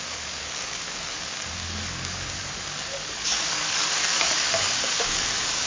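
Salmon and vegetables sizzling in a hot wok. About three seconds in, the sizzle turns suddenly louder and hissier as thick coconut milk from a can lands in the hot wok.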